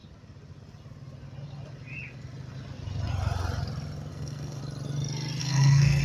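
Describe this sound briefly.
Motorcycles riding over the level crossing and passing close by, their engines getting louder as they come near.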